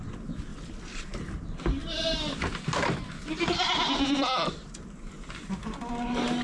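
Goats bleating: three long, wavering calls, the middle one the longest, with a few sharp knocks between them and a loud one near the end.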